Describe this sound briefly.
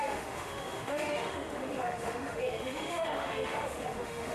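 People talking, with a paper burger wrapper crinkling as it is handled.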